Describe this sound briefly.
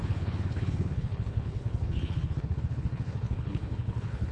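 Motorcycle engine running steadily on the move, with the low rumble of street traffic around it.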